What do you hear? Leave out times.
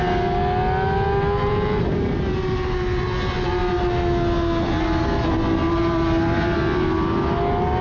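Sport motorcycle engine held at high revs, its note drifting slightly up and down with small throttle changes, over a steady rush of noise.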